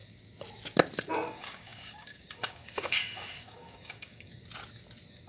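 Wooden logs being pulled off a toy logging truck's trailer and dropped onto dirt: a few sharp knocks with short scraping noises between them.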